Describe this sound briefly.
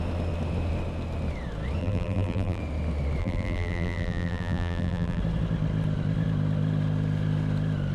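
Triumph Street Triple 675R's 675 cc inline three-cylinder engine under way, heard from the rider's seat.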